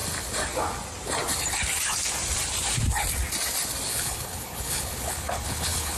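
Boston terrier digging in dry dirt and leaf litter: repeated short scratching and rustling strokes, with one heavier thump about halfway through and a brief whimper near the end.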